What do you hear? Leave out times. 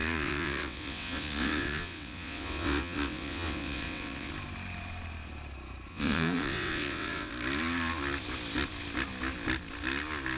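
Yamaha YFZ450 sport ATV's single-cylinder four-stroke engine at race pace, its note rising and falling again and again with the throttle and gear changes.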